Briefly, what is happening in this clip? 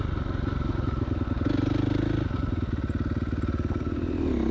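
Husqvarna FX 450 dirt bike's single-cylinder four-stroke engine, revving up and down over and over as the throttle is worked on a trail ride.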